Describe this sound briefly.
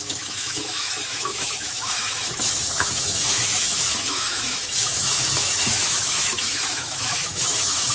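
Bathroom tap running into a sink while shaving lather is rinsed off the face by hand, with splashes through the steady rush.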